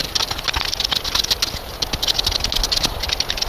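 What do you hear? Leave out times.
Garden hoe scraping and chopping through a pile of dry leaf litter and soil, giving a run of crackly, rustling scrapes in irregular strokes.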